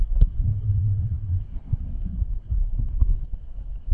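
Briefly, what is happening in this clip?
Handling noise on the camera's microphone as it is tilted down and repositioned: a low rumble with scattered knocks and clicks.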